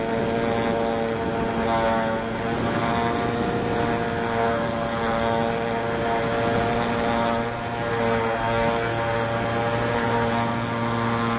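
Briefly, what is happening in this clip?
Motor and propeller of a small R/C VersaWing flying wing running steadily, heard from a camera on board.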